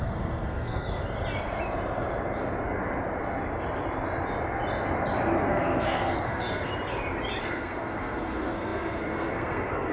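Steady rumble of a jet airliner near the airfield, swelling a little about five and a half seconds in, with small birds chirping over it.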